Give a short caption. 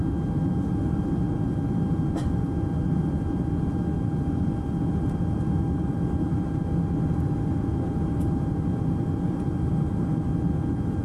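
Steady cabin roar inside a Boeing 747SP airliner in flight, the low rush of engines and airflow, with a thin steady whine over it. The wing flaps are extended for the approach.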